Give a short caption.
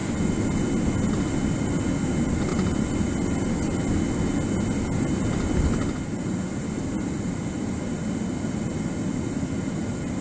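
Steady low rumble of a Boeing 777-200ER heard from inside the cabin as it moves on the ground.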